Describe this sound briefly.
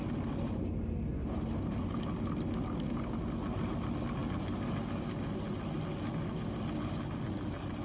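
Excavator running a hydraulic chain trencher attachment, the digging chain grinding through the trench soil over the engine.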